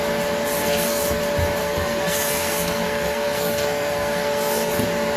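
Cloth wiping along the chrome tubes of a heated towel rail: soft rubbing strokes that come and go, over a steady hum.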